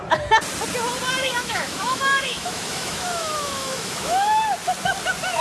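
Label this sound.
waterfall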